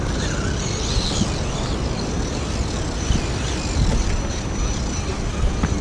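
Wind rumbling on the microphone, with a few light knocks.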